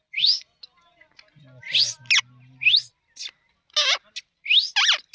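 Indian ringneck parakeet giving a series of short whistled calls, most of them quick rising sweeps and a couple sliding downward.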